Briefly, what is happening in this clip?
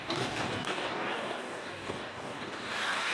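Hockey practice shots in an ice rink: sharp cracks of sticks hitting pucks and pucks striking the goalie's pads, stick or boards, echoing in the arena.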